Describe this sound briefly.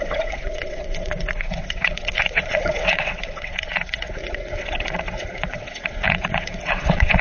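Muffled water sound heard by a camera held underwater: a steady wash of moving water with many scattered sharp clicks and crackles.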